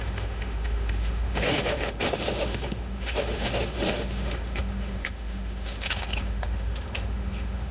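Irregular scraping and cracking handling noises, the loudest a sharp crack about one and a half seconds in, over a steady low hum.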